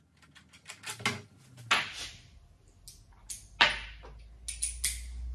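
Scattered metal clicks and clinks of a socket wrench working the bolts out of a manual gearbox's shifter housing, with a low hum coming in about three and a half seconds in.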